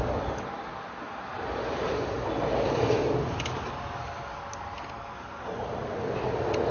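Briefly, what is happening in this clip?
Noise of busy road traffic on the bridge directly overhead, swelling and fading as vehicles cross, with two brief lulls.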